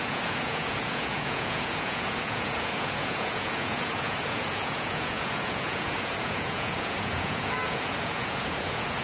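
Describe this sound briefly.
Steady, even rushing noise throughout, with a few faint soft knocks.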